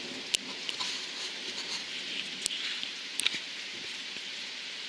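Steady rain falling in a lull of a thunderstorm, with a few sharp, close taps of dripping water.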